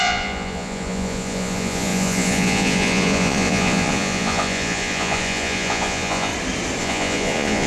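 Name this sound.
freight train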